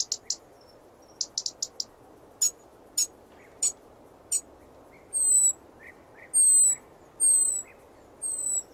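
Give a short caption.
European robin singing: high, thin whistled notes and short rapid trills for the first part.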